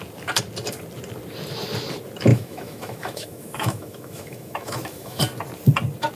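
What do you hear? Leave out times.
Ratchet and long socket extension working the bolts of a polished aluminium exhaust manifold on a two-stroke engine: scattered metallic clicks and clinks of the tool against the parts.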